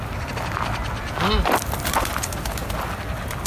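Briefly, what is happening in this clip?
A flock of domestic pigeons moving about on gravel, quiet overall.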